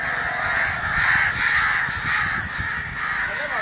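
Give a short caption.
A continuous, dense chorus of many birds calling outdoors.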